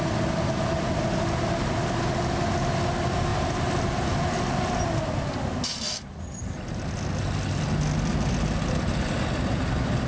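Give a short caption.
Galloping Goose #7 rail motorcar running along narrow-gauge track, heard from on board at the front: a steady engine and running noise.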